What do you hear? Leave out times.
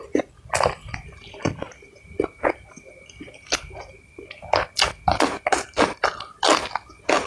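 Close-miked eating of fried chicken: wet chewing and crunchy bites of the fried crust, many small crackles throughout.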